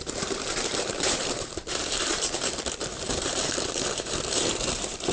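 Tissue paper rustling and crinkling as it is pulled open by hand, with a few sharper crackles.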